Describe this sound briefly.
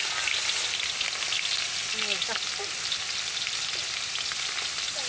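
Chopped onions frying in hot oil in a large metal wok, a steady sizzle with fine crackling. It is loudest just as they hit the oil and eases a little as they cook.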